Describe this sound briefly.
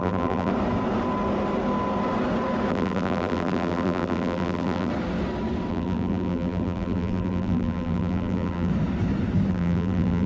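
Electric train running on the station tracks.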